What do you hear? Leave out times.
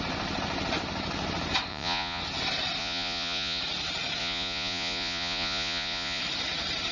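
Homemade circular sawmill running steadily, its large blade ripping a sengon log lengthwise into boards.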